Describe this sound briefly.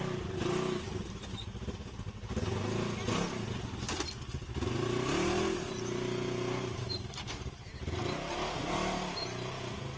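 Polaris RZR side-by-side's 1000 ProStar twin-cylinder engine revving up and down in repeated throttle blips as the machine crawls over large boulders. The machine climbs the rocks with ease.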